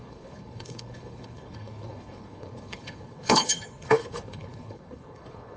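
Steel wrenches clinking against an A/C line's fitting nut as it is tightened: a few sharp metallic clinks, the loudest about three and a half seconds in with a brief ring.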